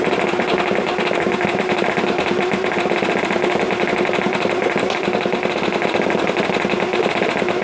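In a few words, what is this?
foam blaster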